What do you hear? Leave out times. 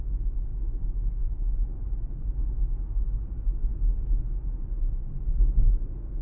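Low road and engine rumble inside a moving car's cabin.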